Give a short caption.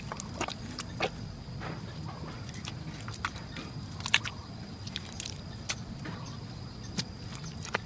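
Hands slapping and pressing wet mud around the rim of a buried glazed clay jar: irregular wet slaps and squelches.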